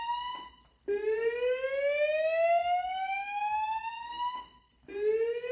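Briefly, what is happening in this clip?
Fire alarm voice-evacuation speakers on a Notifier NFS2-3030 system sounding the whoop evacuation tone.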